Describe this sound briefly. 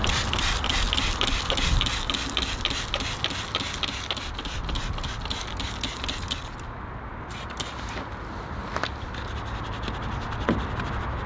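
Steady rubbing against a car's surface during detailing.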